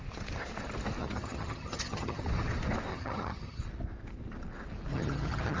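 Mountain bike (a Rocky Mountain Altitude) rolling fast down dirt singletrack: a steady low rumble of tyres on the trail, with scattered clicks and knocks from the chain and frame rattling over bumps.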